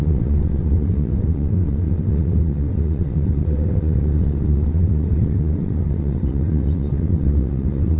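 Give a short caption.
Cabin noise of an Airbus A320 with its CFM56 engines at takeoff thrust, heard over the wing as it lifts off and climbs out. It is a loud, steady, deep rumble of engine and airflow, with a faint steady hum above it.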